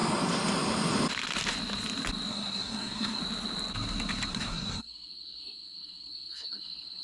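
Canister backpacking stove burner hissing steadily, with a few rustles and clicks, joined about a second in by a steady high cricket trill. The stove hiss stops about four and a half seconds in, leaving the crickets trilling alone.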